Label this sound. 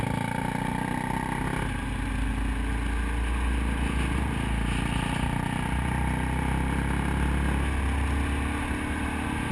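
motorcycle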